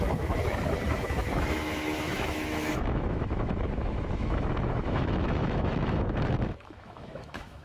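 Motorboat engine running at speed, with wind on the microphone. The sound changes abruptly about three seconds in and falls away sharply about a second before the end.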